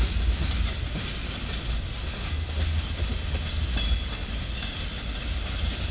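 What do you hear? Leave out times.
Empty bulkhead flatcars of a freight train rolling past.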